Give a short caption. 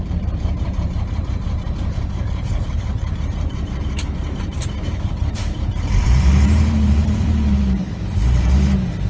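Heavy farm diesel engines heard from inside a tractor cab during forage harvesting, a loud steady drone.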